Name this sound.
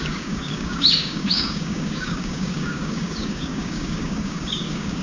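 bird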